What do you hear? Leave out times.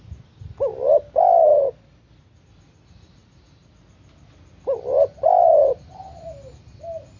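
Spotted dove cooing.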